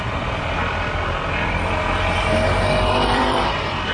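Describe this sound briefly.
1967 Ski-Doo Olympique's single-cylinder two-stroke engine running as the snowmobile moves through deep snow.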